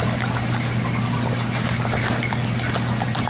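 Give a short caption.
A dog chewing a rawhide bone: faint, irregular clicks and crunches of teeth working the hide.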